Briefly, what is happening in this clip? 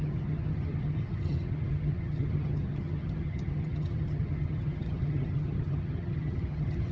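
Running noise inside an E4 series Max double-decker Shinkansen car at speed: a steady low rumble with a faint steady whine above it and occasional light clicks.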